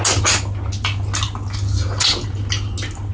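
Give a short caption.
Close eating sounds: chewing, lip smacks and finger-sucking as fish in pepper soup is eaten by hand.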